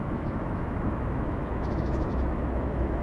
Nad Kotlaskou, Liben
soundscape from the hill Hajek, streets Nad Kotlaskou, 23 December 2009
Prague, Czech Republic